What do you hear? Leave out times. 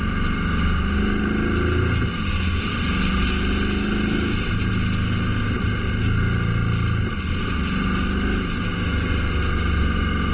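A motor vehicle's engine running while driving.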